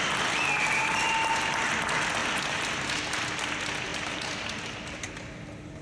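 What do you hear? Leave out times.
Arena crowd applauding a figure skater.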